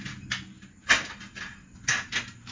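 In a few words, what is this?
aluminium profiles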